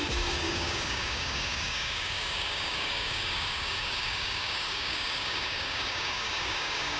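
Zipline trolley pulleys running steadily along the steel cable during a ride, a continuous even whir, with wind noise on the microphone.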